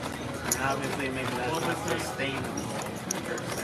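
Casino chips clicking a few times as they are handled and set down on a chip stack, under background chatter.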